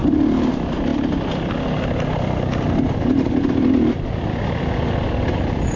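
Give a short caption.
Dirt bike engine running at low to moderate revs while the bike is ridden through a shallow river, the engine note shifting up and down.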